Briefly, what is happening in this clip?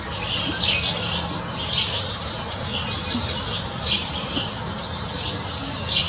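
Backyard birds chirping and singing in quick, overlapping high calls, over a low steady rumble.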